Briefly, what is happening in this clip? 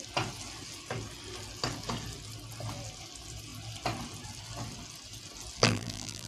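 Wooden spoon stirring chicken pieces in sauce in a nonstick pot, knocking and scraping against the pot now and then, over a faint sizzle.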